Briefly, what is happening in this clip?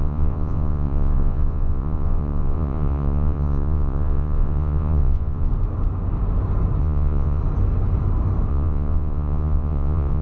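Steady road and engine noise inside a car cabin driving at highway speed: a continuous low drone of engine and tyres.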